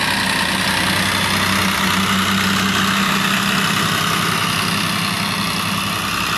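TAFE farm tractor's diesel engine running steadily at a constant note as it pulls a tine cultivator through dry field soil.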